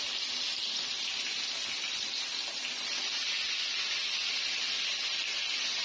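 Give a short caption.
Marinated fish pieces frying in hot oil in a pan over a high flame.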